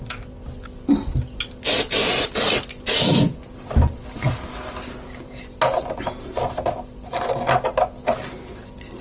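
Two hisses from an aerosol superglue activator spray, a longer one then a short one, the spray that makes the glue set on contact. After them come knocks, taps and short scrapes of 3D-printed plastic parts and the can being handled on a metal bench.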